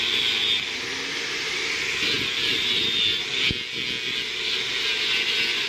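Electric angle grinder running at speed with its abrasive disc grinding into a block of coconut-palm wood, a steady high whine mixed with the rasp of the disc on the wood. A single sharp click comes a little under three and a half seconds in.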